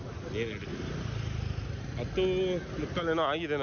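Town street traffic: a motor vehicle's engine rumbling past around the middle, with people talking over it near the start and the end.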